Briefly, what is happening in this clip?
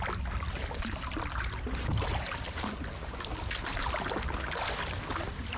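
Canoe paddle strokes in flood water: irregular splashes and drips from the blade, over a steady low rumble.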